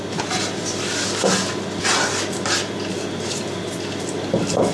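Sliced onion pushed off a wooden cutting board into a ceramic pot and spread by hand: soft handling noise with a few light knocks, one about one and a half seconds in and a couple near the end.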